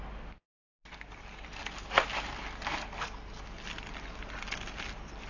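A cardboard trifle-kit box being opened and its plastic-wrapped packets rustling and crinkling as they are handled, with one sharp snap about two seconds in.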